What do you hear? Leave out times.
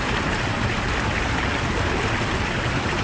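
Heavy mountain stream: a steady, unbroken rush of fast-flowing water.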